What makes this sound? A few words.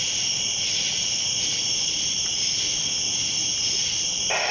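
crickets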